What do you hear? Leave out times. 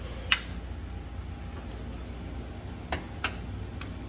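Hand tools clicking and clinking on metal as the engine mount's bolts are fitted: a handful of separate sharp clicks.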